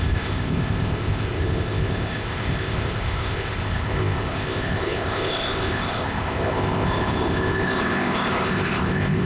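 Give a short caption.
City street traffic ambience: a steady low rumble.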